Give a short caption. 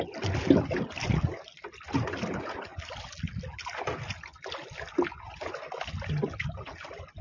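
Sea water lapping and sloshing against a small fishing boat, with irregular low thumps and surges.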